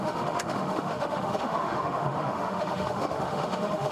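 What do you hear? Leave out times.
Bassett-Lowke Class 30 narrow-gauge steam locomotive running along the track.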